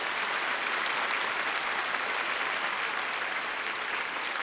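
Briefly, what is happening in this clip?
The last chord of a wind band dies away in the hall's reverberation.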